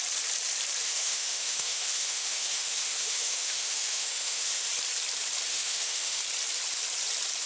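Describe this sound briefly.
A small creek waterfall: thin streams of water pouring over a mossy rock ledge and splashing onto the rocks and pool below, a steady, hissing splash.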